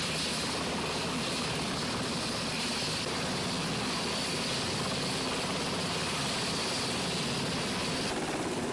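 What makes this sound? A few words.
helicopter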